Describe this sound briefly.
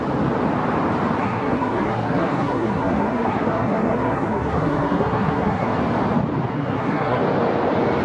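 Jet airliner on final approach passing low overhead, its engines running with a steady jet noise.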